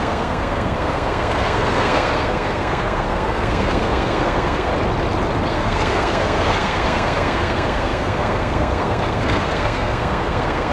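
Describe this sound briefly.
Steady rushing outdoor noise of wind and water, with wind buffeting the microphone.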